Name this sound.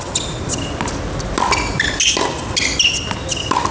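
tennis ball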